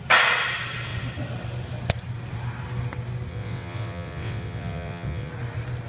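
Weight-room background: a steady low hum, a sudden loud clatter about a third of a second in that dies away over half a second, and one sharp click about two seconds in.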